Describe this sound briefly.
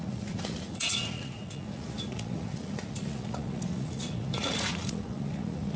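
Dry gritty sand blocks crumbled by hand into a glass bowl.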